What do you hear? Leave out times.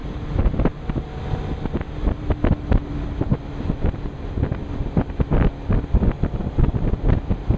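Wind buffeting a helmet-mounted microphone at road speed, over the steady running note of a Suzuki GSX-R 1000's inline-four engine, its pitch shifting up and down a little with the throttle.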